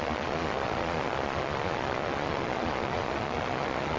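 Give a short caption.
Rocky stream rushing and splashing over small cascades: a steady rush of moving water.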